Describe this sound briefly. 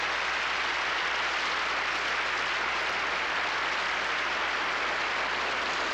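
Studio audience applauding steadily.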